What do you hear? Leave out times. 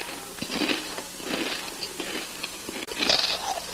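Mouth noises right at the microphone, crunching and chewing-like.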